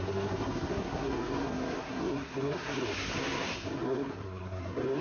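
Arctic Cat M7 snowmobile's two-stroke engine running at a steady idle, then revved in several short blips that rise and fall, about two and a half seconds in and once more near the end. The owners take its odd running for an ignition timing problem.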